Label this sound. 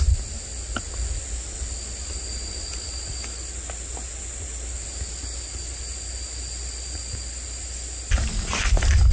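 insects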